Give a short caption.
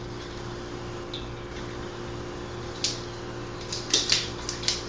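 A plastic drinking-water bottle being handled, uncapped and dosed with food dye.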